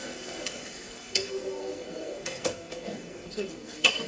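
Metal spoon stirring potatoes and brinjal in an aluminium pressure cooker pot, scraping and clinking against the pot. There are a few sharp clinks, the loudest about four seconds in.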